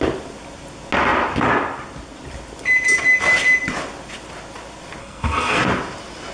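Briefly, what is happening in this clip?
Metal kitchen tongs knocking and clacking against a bowl and baking tray while breadcrumb-coated cauliflower pieces are handled.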